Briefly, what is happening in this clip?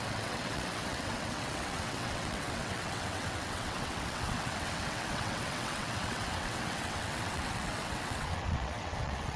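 Rushing creek.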